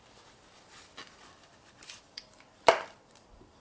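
Handling noise of a small electric vacuum pump being taken out of a fabric drawstring pouch: soft rustling with a few light clicks, and one sharp knock about three seconds in.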